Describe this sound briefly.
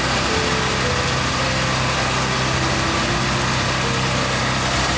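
Portable petrol generator powering electrofishing gear, its engine running steadily with a low hum and a wash of noise that shifts in tone a few times.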